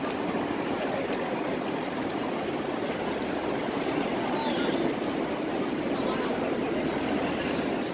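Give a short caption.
A train running on an elevated railway line overhead.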